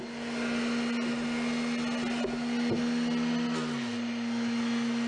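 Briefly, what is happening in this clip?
Electric random orbital sander running with a steady hum, roughing up the faces of sample boards with coarse 60 or 80 grit paper to give them texture before primer.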